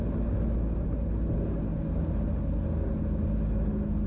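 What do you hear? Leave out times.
Engine of an off-road vehicle running at a steady speed along a sandy trail.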